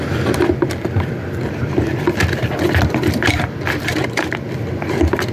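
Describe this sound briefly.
Handling noise: scattered clicks and taps as loose wires and small parts are picked up and moved about on a workbench, with low muttering.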